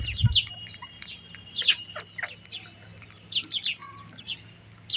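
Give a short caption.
Rose-ringed parakeets and house sparrows chirping as they feed.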